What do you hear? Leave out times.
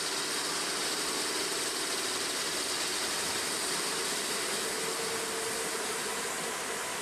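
ET22 electric freight locomotive standing with its auxiliary machinery running: a steady, hissing drone.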